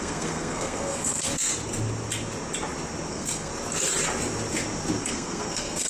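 Watermelon being eaten: wet biting and chewing sounds, with two sharp clacks as slices and rinds are handled, one about one and a half seconds in and a louder one near the end.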